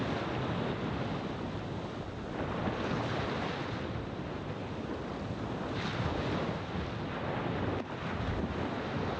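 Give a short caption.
Ocean waves washing onto a sandy shore.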